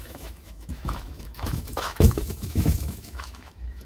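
A string of knocks and footsteps on a dirt yard, the loudest a little after two seconds, over a low steady rumble.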